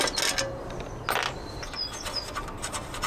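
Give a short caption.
Small screws on a metal ECU holder being undone with an allen key while the metal box is handled: light metallic clicks and scrapes.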